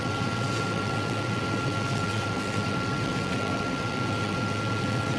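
Steady background hum and hiss with a constant high-pitched whine, unchanging throughout; no distinct handling sounds stand out.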